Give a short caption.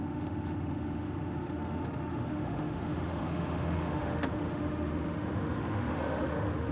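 Steady mechanical hum with a constant tone, and a couple of faint clicks as sensor wires are worked loose from a VFD's terminal block.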